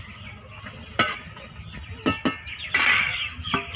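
Metal spoon stirring chopped banana flower in water in a metal kadai, clinking a few times against the pan's side, with a louder scrape about three seconds in.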